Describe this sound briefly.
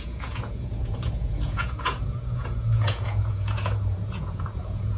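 Scattered quiet clicks and knocks of an airsoft rifle's plastic and metal parts being handled, over a steady low hum.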